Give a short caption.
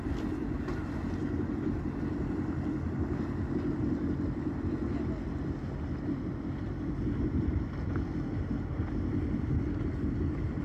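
Motorboat engine running steadily under way, mixed with wind buffeting the microphone.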